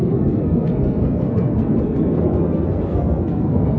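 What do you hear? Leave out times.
Aircraft engine noise.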